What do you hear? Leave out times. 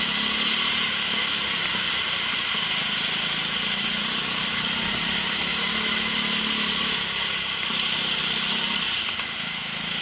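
Go-kart engine running continuously as the kart is driven at speed, heard from the driver's seat, its note wavering up and down with the throttle through the corners.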